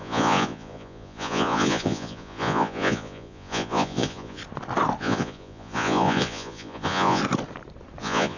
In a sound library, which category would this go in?
Sound effects > Human sounds and actions